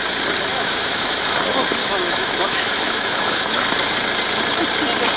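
Indistinct talk among a few people over a steady hiss.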